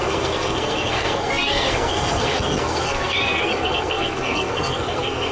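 Many small birds calling in the background: a steady chatter of short, overlapping chirps, with one stronger rising call about a second in, over a faint outdoor hiss.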